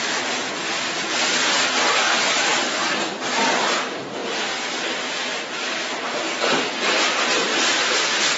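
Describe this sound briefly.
Sponges rubbing and dabbing black acrylic paint onto a canvas on an easel: a continuous run of short, irregular scratchy strokes.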